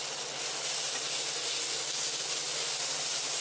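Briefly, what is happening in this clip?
Sliced red bell pepper, tomato, onion and leeks frying in oil in a nonstick pan, sizzling steadily with an even hiss while being stirred with a slotted spatula.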